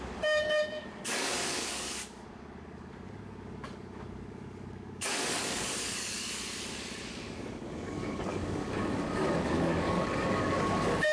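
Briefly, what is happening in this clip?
Vintage Manx Electric Railway tramcar and trailer rolling slowly over depot track and points, with a steady rumble and rattle and high wheel squeal.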